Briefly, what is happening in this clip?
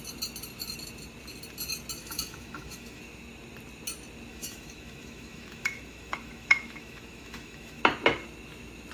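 Light, scattered taps and clinks of a basting brush against a glass dish as cornstarch is brushed onto raw chicken thighs.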